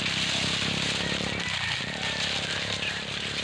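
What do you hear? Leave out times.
Crackling of a smoke fire lit under a wild honeybee nest.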